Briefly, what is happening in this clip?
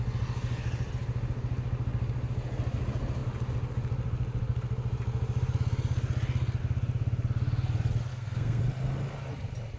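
Motorcycle engine running steadily close by, with passing road traffic.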